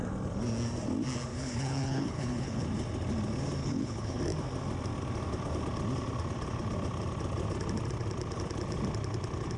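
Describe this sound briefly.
KTM 300 EXC TPI two-stroke enduro bike engine running at low speed, the throttle blipped so its pitch repeatedly rises and falls, with other dirt bikes' engines running close by.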